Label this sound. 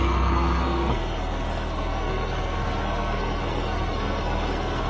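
tractor engine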